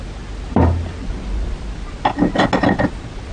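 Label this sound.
metal rods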